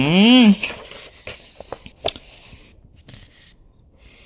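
A brief wordless vocal sound at the start, its pitch rising and then falling. After it, soft paper rustling and a few light clicks as a picture book's page is turned and smoothed down.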